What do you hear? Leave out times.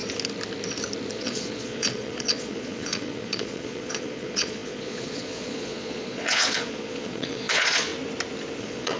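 Small metallic clicks and clinks of a milling machine's tooling being handled as a tiny end mill is changed and fitted into the spindle.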